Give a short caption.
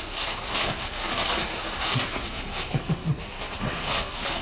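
Wrapping paper crinkling and tearing in quick, irregular rustles as a Boston terrier puppy rips at a wrapped present with its mouth.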